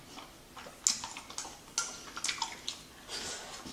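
Close-up wet chewing of a mouthful of chewy rice cakes and fish cake: a scatter of short, moist clicks and smacks from the mouth.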